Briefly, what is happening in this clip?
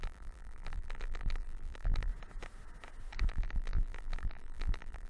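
A bicycle rolling along a paved road, with an irregular clatter of knocks and rattles as the bike and its mounted camera jolt over the surface, over a low wind rumble on the microphone.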